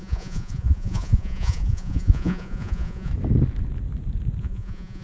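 Irregular knocks and clatter in an aluminum boat as a netted pike is brought aboard, over a steady low rumble on the microphone.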